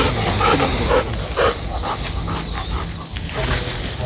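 Golden retriever panting softly, a few quick breaths about half a second apart in the first two seconds, then fainter.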